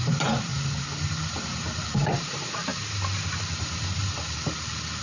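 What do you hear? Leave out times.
Curry sizzling in a pan as it is stirred, with the spoon knocking against the pan now and then.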